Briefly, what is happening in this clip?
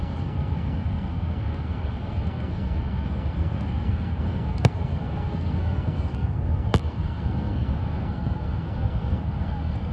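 Steady road and engine noise from a car on the move, heaviest in the low rumble.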